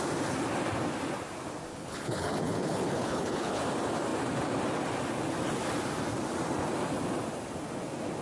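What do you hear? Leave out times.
Ocean surf on a sandy beach.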